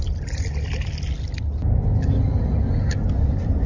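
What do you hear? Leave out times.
Water sloshing around a kayak with a low, uneven rumble, while a spinning reel is cranked and a few sharp clicks sound.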